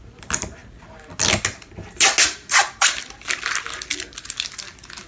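Plastic rustling and crinkling in a series of short, sharp crackles as items are handled and pulled out, loudest about two to three seconds in.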